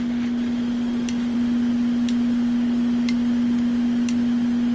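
A steady single-pitched hum, with faint sharp ticks about once a second.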